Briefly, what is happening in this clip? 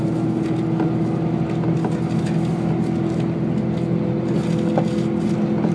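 Running noise heard inside a 185-series electric train at speed: a steady hum whose pitch slowly rises, with scattered light clicks.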